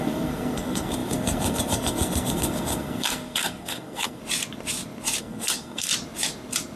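Fine stainless-steel mesh sieve jiggled to sift cake flour into a saucepan. Faint quick strokes come first, then about a dozen sharper ones roughly three a second, stopping about a second before the end.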